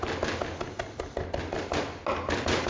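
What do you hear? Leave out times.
Chef's knife chopping fresh cilantro on a wooden cutting board.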